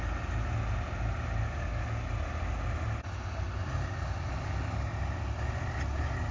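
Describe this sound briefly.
Swaraj tractor's diesel engine running steadily.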